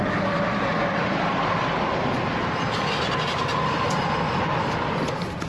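Steady road and tyre noise of a moving car, heard from inside the cabin, with a faint steady whine.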